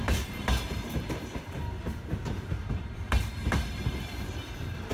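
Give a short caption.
Passenger train coaches rolling past, their wheels knocking over a rail joint in pairs of clacks as each bogie's two axles cross it, over a steady rumble of the running gear.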